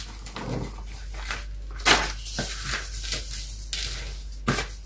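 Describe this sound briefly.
Sand pouring from a plastic bag into a plastic basin of potting soil.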